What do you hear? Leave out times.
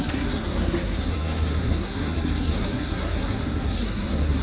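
Baxi Roca gas combi boiler firing with its casing open: a steady low rumble of the lit burner.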